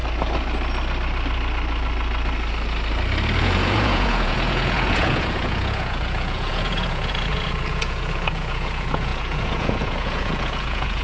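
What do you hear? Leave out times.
A modified Mahindra Bolero 4x4's engine pulls steadily up a rough off-road track, with scattered knocks and rattles.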